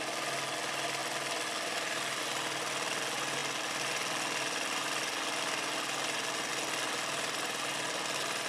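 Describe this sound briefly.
Longarm quilting machine running steadily as it stitches continuously, guided freehand through free-motion quilting.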